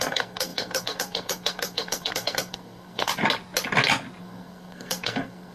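Small plastic clicks from a Robocar Poli remote-control toy car and its two-button handset as it is driven forward and back. A fast run of about ten clicks a second lasts nearly three seconds, followed by a few short groups of clicks.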